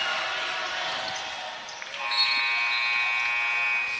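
Arena scorer's-table horn sounding one steady, multi-tone blast for nearly two seconds, starting about halfway in, signalling a substitution at the dead ball after a made free throw. Before it, a general crowd murmur in the gym.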